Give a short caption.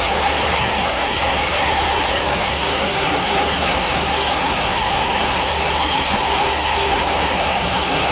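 1998 Chevy C1500 pickup's engine idling steadily, heard from underneath the truck beside the starter, with a steady whine running through the idle.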